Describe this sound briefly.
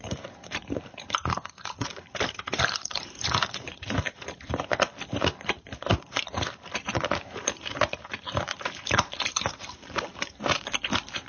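Close-miked chewing of raw seafood sashimi, with many rapid, crunchy mouth clicks.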